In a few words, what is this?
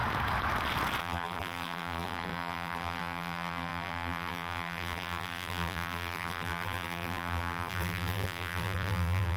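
rain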